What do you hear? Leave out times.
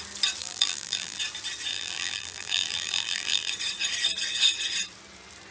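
Butter melting and sizzling on a hot iron tawa while a spoon scrapes and spreads it across the pan.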